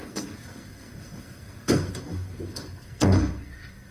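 Office drawers being slammed shut: a light knock at the start, then two loud bangs about a second and a half apart, each with a short ring.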